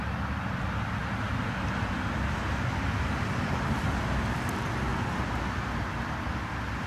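Steady outdoor background noise: a low rumble under a broad hiss, swelling slightly about halfway through.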